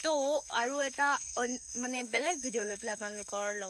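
A woman talking over a steady, high-pitched chorus of crickets.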